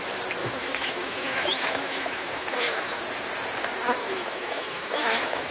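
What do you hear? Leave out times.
Loud, steady, high-pitched cicada chorus with flies buzzing, over scattered short rustles and crunches of a giraffe stripping and chewing acacia leaves close by.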